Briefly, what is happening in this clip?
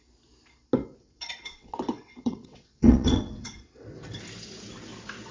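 Clicks and knocks of a plastic blender cup and lid being handled.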